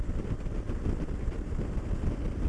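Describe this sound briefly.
Wind rushing over the microphone of a BMW R1250 GS motorcycle under way, with the bike's boxer-twin engine running steadily underneath.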